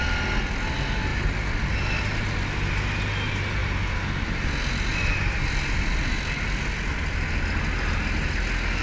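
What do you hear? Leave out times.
Pinosa firewood splitting machine running, its motor and hydraulics working steadily as it processes wood.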